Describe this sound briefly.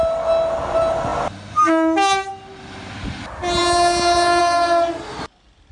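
Two-tone horns of British passenger trains, sounded over and over as short and long blasts alternating between a high and a low note, several trains one after another with sudden cuts between them.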